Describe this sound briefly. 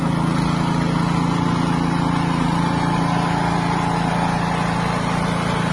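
Small engine driving a floating fish-feed pellet extruder, running steadily at an even speed with a strong low hum.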